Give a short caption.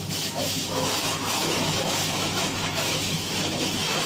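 Thin plastic bag crinkling faintly as it is twisted and knotted shut by hand.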